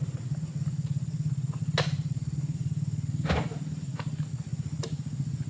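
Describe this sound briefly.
Truck engine running with a steady low hum.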